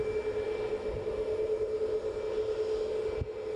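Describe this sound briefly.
Ryanair Boeing 737's jet engines spooling up from taxi power to take-off thrust.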